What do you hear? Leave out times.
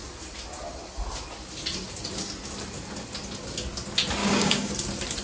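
Shower running.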